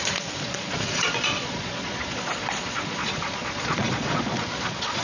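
Stainless steel stovepipe sections for a tent stove being handled and set down on the forest floor: a few sharp metallic clinks, some with a brief ring, amid rustling.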